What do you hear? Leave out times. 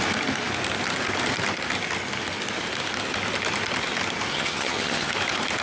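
Bachmann HO-scale Soo Line GP40 model diesel locomotive running past.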